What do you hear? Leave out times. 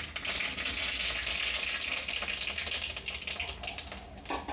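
Mustard seeds, cumin and dried red chillies spluttering in hot mustard oil in a steel kadhai: a dense crackle of many small pops as the tempering fries.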